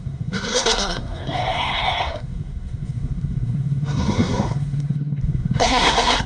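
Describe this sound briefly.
Goats bleating over and over: about a dozen wavering calls, several in quick pairs.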